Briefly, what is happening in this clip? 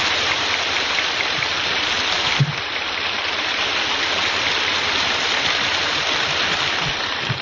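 Audience applauding.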